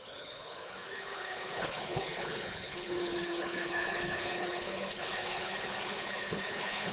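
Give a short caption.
Vacuum cleaner switched on.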